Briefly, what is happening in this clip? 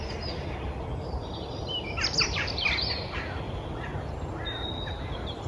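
Dawn chorus: many small songbirds singing and calling at once, faint, a jumble of overlapping chirps and warbles over a low, steady background noise.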